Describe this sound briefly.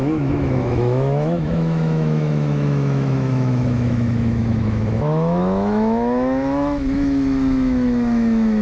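Sportbike engine revving hard and falling back in long sweeps as the rider lifts into wheelies.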